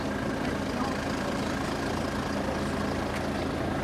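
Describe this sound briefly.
A steady low mechanical hum, even and unchanging.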